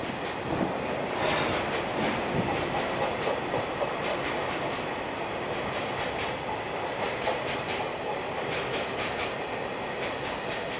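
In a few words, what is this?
freight train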